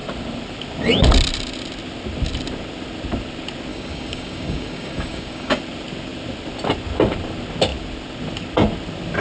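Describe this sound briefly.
Several knocks and clicks from inside a City-EL electric car at rest.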